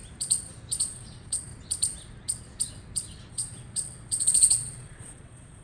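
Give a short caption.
A small striped squirrel's high-pitched chirping calls.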